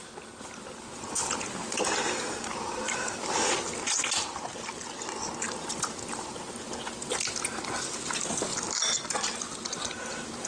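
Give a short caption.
Close-up eating sounds from two people eating fufu and soup with their hands: chewing, lip smacks and wet mouth clicks.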